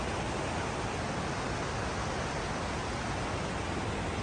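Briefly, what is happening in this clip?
Steady, even rushing noise of the open outdoors.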